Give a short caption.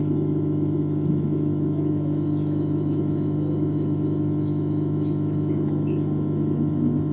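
A steady low hum.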